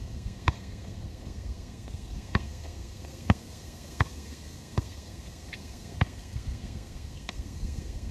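Basketball bouncing on a concrete court: a few single bounces, then a run of dribbles about every three-quarters of a second, each a short sharp knock, over a low rumble.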